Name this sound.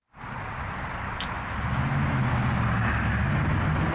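engine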